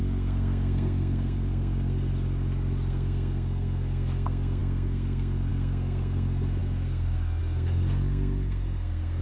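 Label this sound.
car engine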